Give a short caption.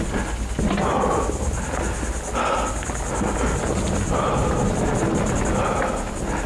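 Mountain bike ridden along a rough dirt trail and over a wooden skinny: irregular knocks and rattles from the bike, with rushes of noise as tyres and leaves brush past. A steady high, fast-pulsing insect buzz lies under it all.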